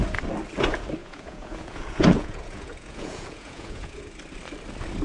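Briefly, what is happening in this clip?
Mountain bike riding over a rough trail: a steady rumble of tyres on dirt and roots, broken by many sharp knocks and rattles from the bike as it hits bumps.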